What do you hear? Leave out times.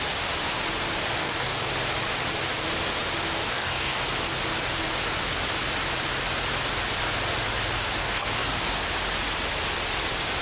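Steady, even hiss that does not change, with a faint low hum under it and a couple of small clicks.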